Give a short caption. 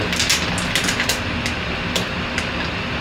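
Scattered light clicks and crinkles of a foil card pack being pulled open and a plastic graded-card slab slid out of it, over a faint steady hum.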